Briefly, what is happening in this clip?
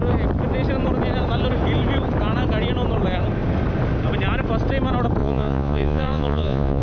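Steady, loud rumble of wind on the microphone over a running vehicle, with a voice-like warbling that comes and goes throughout.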